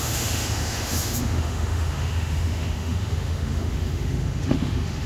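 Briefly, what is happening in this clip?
Steady low rumble of outdoor street traffic.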